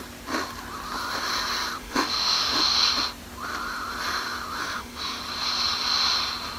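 Soft, even breaths in and out through the nose while chewing a mouthful of candy bar with the mouth closed, about five breaths in a row, with a few faint clicks from the mouth early on.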